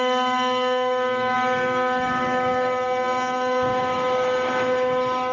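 A ship's horn sounding one long, steady blast that starts abruptly about a third of half a second in, over the rush of water from a cargo ship's hull sliding sideways into the canal at its launch.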